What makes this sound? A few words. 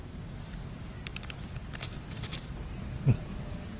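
seed packet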